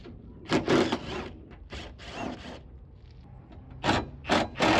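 2003 Honda CR-V's plastic front bumper cover creaking and scraping as it is pulled back from the headlight, in about five rough bursts, the loudest about a second in.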